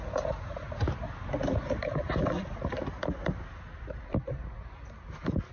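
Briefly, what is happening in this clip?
Irregular clicks and knocks of handling noise while working in a car's engine bay, over a low rumble.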